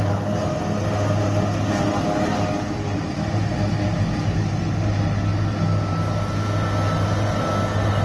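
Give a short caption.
Self-propelled forage harvester running under load while chopping grass for silage: a loud, steady drone of engine and cutterhead.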